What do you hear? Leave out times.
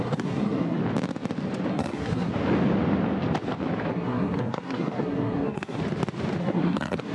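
Italian daytime (diurno) fireworks display firing a dense, continuous barrage: rapid overlapping bangs merge into a steady rumble, with many sharp cracks on top.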